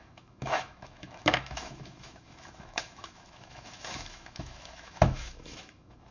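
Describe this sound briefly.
A shrink-wrapped cardboard Bowman hobby box of baseball cards handled on a tabletop: irregular knocks and scrapes, with its plastic wrap crinkling.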